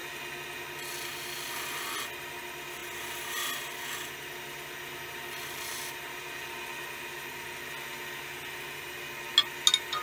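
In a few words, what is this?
wood lathe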